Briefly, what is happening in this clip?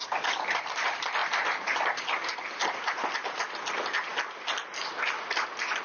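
Audience applauding.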